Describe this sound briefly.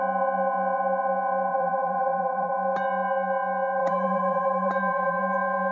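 Metal singing bowls ringing with long, overlapping tones, the lowest one wavering in a steady pulse.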